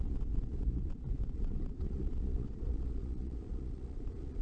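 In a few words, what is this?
car interior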